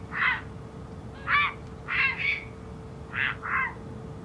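Ducks calling: a series of about seven short, falling quacks, some in quick pairs.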